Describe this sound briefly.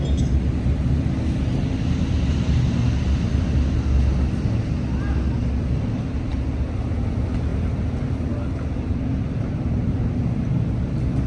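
Marine diesel idling at the berth, a steady low drone that holds at one pitch.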